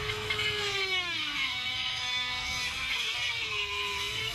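Dremel rotary tool whining at high speed as it cuts into a wooden rod. About a second in, its pitch drops and then wavers as the motor slows under the load of the cut, which is rubbing hard enough to make the wood smoke.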